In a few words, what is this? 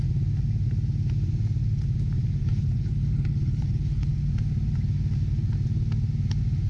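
car engine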